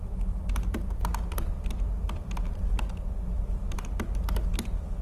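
Typing on a computer keyboard: an irregular run of keystrokes that stops near the end, over a steady low hum.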